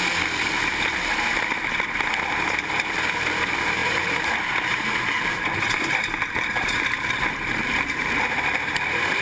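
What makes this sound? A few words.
race car engine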